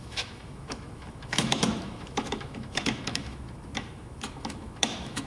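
Irregular metal clicks and clacks of a Type 96 light machine gun's receiver parts being worked by hand as the gun is opened for field stripping. A cluster of louder knocks comes about one and a half seconds in.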